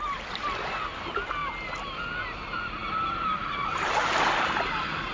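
Waterfront ambience of water lapping, with many short bird calls over it and a louder wash of water lasting about a second, starting about three and a half seconds in.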